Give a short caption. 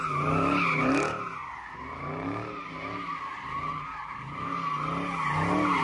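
Dodge Charger doing donuts.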